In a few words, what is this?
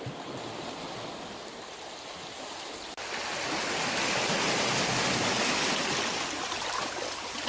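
sea waves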